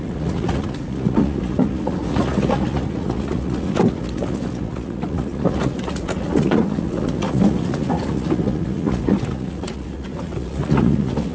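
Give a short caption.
Vehicle engine running at low speed as it crawls over a rough forest track, its pitch drifting up and down a little. Occasional knocks and thumps from the vehicle jolting over bumps.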